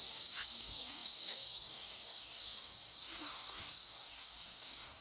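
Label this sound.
insects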